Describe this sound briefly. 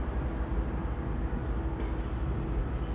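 Long Island Rail Road M3 electric multiple-unit train running, a steady rumble with a faint steady hum over it.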